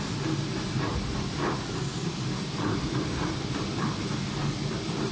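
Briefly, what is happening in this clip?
Curved, non-motorised slat-belt treadmill rumbling and clattering steadily under a runner's footfalls, with irregular knocks as the feet land.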